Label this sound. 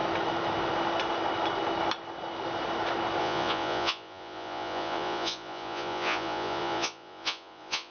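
hammer on anvil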